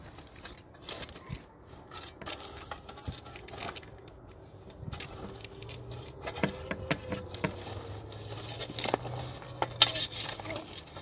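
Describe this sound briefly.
Scattered light clicks and knocks with some rustling, over a faint steady low hum.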